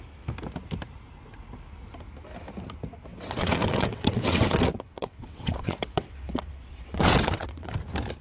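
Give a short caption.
Plastic shopping bags and the objects in them being handled and shifted.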